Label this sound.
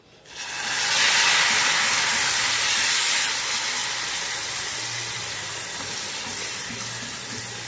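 frying pan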